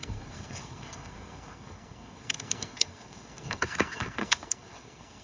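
Scissors snipping through a ribbon to trim its end: a few faint, sharp snips, one right at the start and a few more around the middle.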